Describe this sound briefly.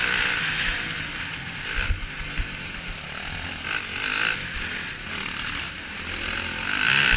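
Dirt bike engine running under changing throttle on a rough trail, heard from a camera on the bike, with heavy wind noise on the microphone and scattered knocks from bumps.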